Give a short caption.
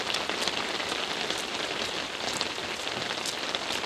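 Steady rain falling on a wet paved road and the vegetation around it, an even hiss with many close, sharp drop ticks scattered through it.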